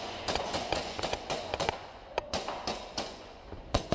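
Airsoft gunfire: a rapid run of sharp pops for about two seconds, thinning out, then a quick burst of the loudest pops near the end.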